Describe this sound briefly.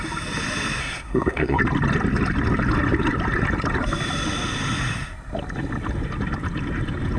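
Scuba regulator breathing underwater.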